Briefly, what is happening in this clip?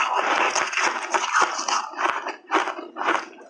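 Refrozen shaved ice crunching as it is squeezed in the hands and bitten in big mouthfuls: a dense run of crackly crunches.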